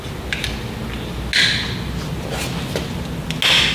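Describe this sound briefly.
Vice grips being handled and clamped onto a steel outboard driveshaft: a handful of sharp metal clicks and clinks.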